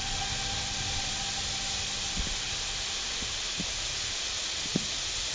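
Steady rushing hiss of a small waterfall pouring into a forest pool, with a few brief knocks about halfway through and near the end.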